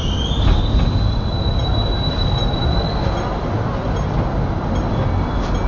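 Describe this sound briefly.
Hong Kong tram's steel wheels squealing on the rails.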